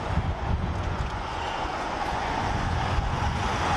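Street traffic noise, a steady rumble of road vehicles, with wind buffeting the microphone.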